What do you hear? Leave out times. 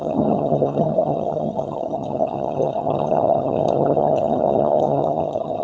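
Muffled underwater bubbling and gurgling water, heard through the water with a constant crackle of small bubbles.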